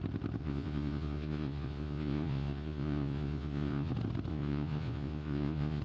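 Classic racing motorcycle engine running steadily, a little louder from about two and a half seconds in.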